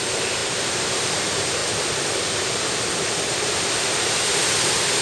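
Mountain stream rushing steadily over rocks, running high with snowmelt.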